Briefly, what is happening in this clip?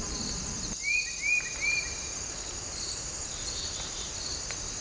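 Woodland ambience.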